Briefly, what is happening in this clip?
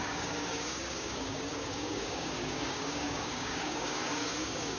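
Dirt late model race cars running laps on a dirt oval. Their V8 engines make a loud, steady sound, with engine notes rising and falling as they go around.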